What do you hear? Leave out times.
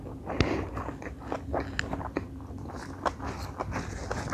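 Close-miked chewing of a mouthful of sushi roll, with irregular wet mouth clicks and smacks.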